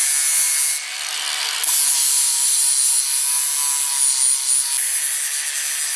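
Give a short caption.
A few knocks and rubs from steel pliers being handled.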